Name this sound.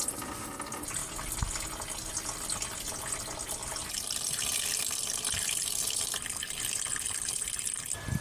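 draining coolant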